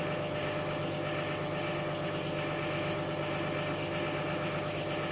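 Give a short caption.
Caterpillar 330F excavator's diesel engine running at a steady, even speed, with no revving or load changes.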